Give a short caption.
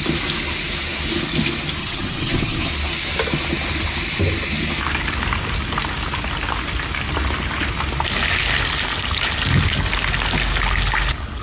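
Water running and splashing, like a tap or poured water, steady but changing abruptly several times.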